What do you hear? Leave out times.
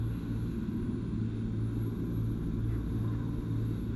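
Jet boat engine running with a steady, loud low drone.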